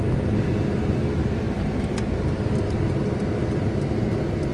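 Steady low rumble of a Ford pickup truck's engine and tyres heard from inside the cab while driving, with a few faint ticks.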